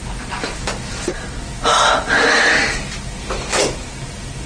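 A woman's breath, two short breathy gasps about half a second apart, then a few faint taps.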